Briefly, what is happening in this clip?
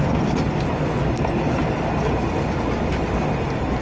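Narrow-gauge passenger train running along the track, heard from a carriage: a steady rumble of wheels on rails.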